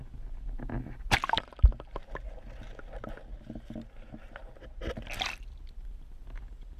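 Canal water splashing and sloshing around a GoPro as it is plunged under the surface and lifted back out. There are two louder splashes, about a second in and again a little past the middle, with a low knock just after the first, and uneven gurgling and sloshing between them.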